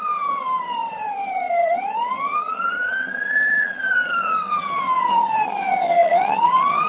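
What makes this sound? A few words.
siren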